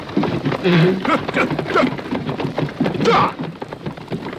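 Horses galloping and a horse-drawn war chariot rattling along, a steady noisy rush of hooves and wheels. Several short pitched calls sound over it, bunched about a second in and again past the middle.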